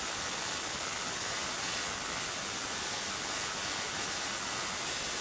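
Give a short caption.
Large Tesla coil firing continuously, its sparks making a loud, steady, unbroken hissing noise.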